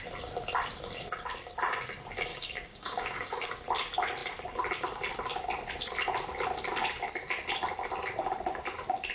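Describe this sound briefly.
Water pouring from the spout of a small (80–90 ml) Yixing clay teapot into a plastic measuring jug, a slow, thin stream splashing steadily into the water already in the jug.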